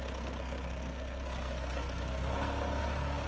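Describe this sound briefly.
Goldoni Star 90 compact tractor's diesel engine running steadily under load as it pulls a Cosmeco bed former through loose soil, shaping raised beds.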